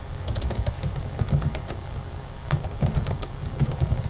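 Computer keyboard typing: a quick, uneven run of keystrokes, with one louder click about two-thirds of the way through.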